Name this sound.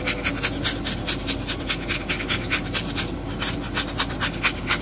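pepper grinder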